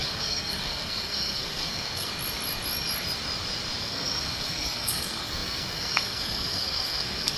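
Evening chorus of insects chirping steadily in a high, pulsing drone, over a constant low hiss of outdoor noise, with a few brief higher chirps.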